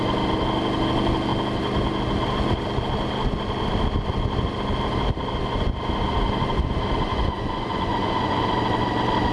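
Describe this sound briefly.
Motorcycle engine running steadily under way, mixed with a low rush of wind on the microphone.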